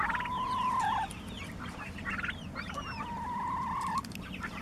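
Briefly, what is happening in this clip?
A flock of young turkeys feeding.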